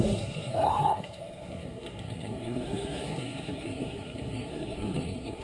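BMX bikes rolling fast down the start hill just after the start gate has dropped: a steady rush of tyres on the track and wind on the helmet-mounted microphone. The gate's start tone carries on for about the first two seconds, and there is a short shout about a second in.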